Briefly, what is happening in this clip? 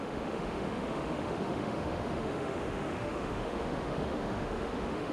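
Steady rushing of river water below a dam, an even roar with no breaks.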